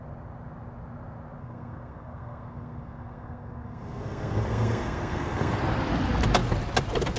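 A car drives up close, its engine and tyre noise building from about halfway through and loudest near the end, with a few sharp clicks in the last second. Before that there is only a low, steady rumble.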